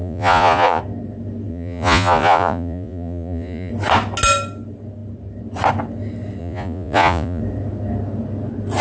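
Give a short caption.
A kitchen knife slicing through a tomato and knocking down on a plastic chopping board.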